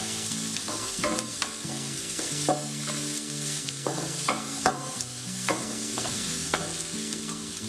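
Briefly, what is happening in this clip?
Chopped red and yellow capsicum, onion, garlic and cashews sizzling in hot oil in a nonstick kadai as a wooden spatula stirs them. There is a steady sizzle.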